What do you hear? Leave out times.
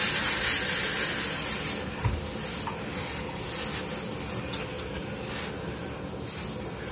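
Steam iron hissing in several spells, on and off, as it is pressed and slid along a trouser leg, with the soft rubbing of the iron's soleplate over the fabric.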